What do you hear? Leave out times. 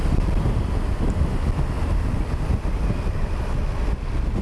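Motorcycle riding at steady road speed, its engine running under heavy wind rush on the microphone.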